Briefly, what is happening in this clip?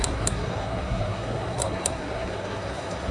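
Irregular sharp clicks of a computer mouse button, some in quick runs, over a steady low electrical hum.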